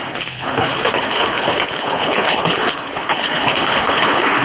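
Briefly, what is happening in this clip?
Blacksmith's forge fire crackling and spitting sparks as the bellows blow air into it.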